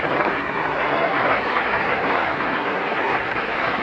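Studio audience applauding and laughing at a punchline, a steady din of clapping.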